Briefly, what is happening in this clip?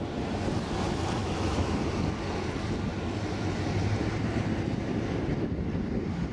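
Twin Pratt & Whitney PT6A turboprops of a Piper PA-31T Cheyenne II climbing away after takeoff, a distant steady rumble, mixed with heavy wind noise on the microphone.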